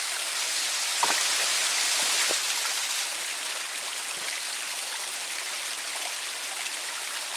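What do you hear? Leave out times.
Small mountain waterfall splashing down over rocks: a steady rush of falling water.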